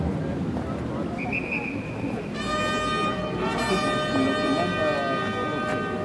Plaza de Armas de Lima, Perú ( main square)
in this square is located the palace of government, this place is a shift of the palace guard, accompanied by the band of the Hussars of Junin. The band improvises whith the condor pasa and Superman soundtrack present on this track. In front there is local public and tourists.
Lima District, Peru, 18 July 2011